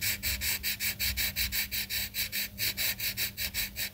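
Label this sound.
sandpaper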